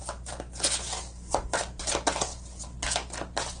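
A deck of oracle cards being shuffled by hand: a quick, irregular run of soft card clicks and slaps.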